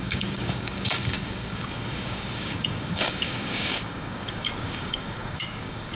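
A crisp snack chip being bitten and chewed: a scattering of short crunches and crackles, irregularly spaced.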